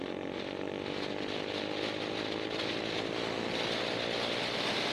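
Motorcycle engine running at a steady pitch, heard from the rider's seat. It grows gradually louder, with wind rush rising over it.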